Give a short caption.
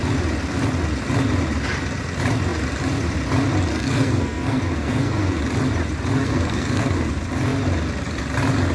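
Vintage tractor's engine running steadily at low revs, with a deep, even beat, as it tows a small trailer slowly past.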